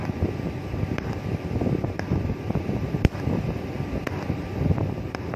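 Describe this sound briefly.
Stick-welding arc crackling and hissing on a thin steel pipe.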